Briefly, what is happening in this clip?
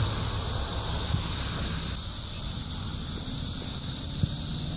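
Steady high-pitched insect chorus that pulses slightly. A few dull thumps come through under it.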